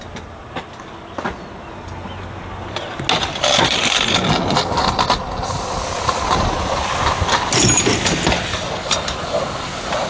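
Trick scooter wheels rolling on concrete, with several sharp clacks of the scooter striking the ground: two loud ones about three to three and a half seconds in and two more about seven and a half seconds in.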